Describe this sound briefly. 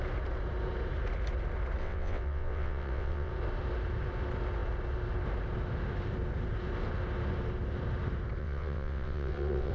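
Kugoo G-Booster electric scooter's hub motor whining while riding, over heavy wind rumble on the microphone.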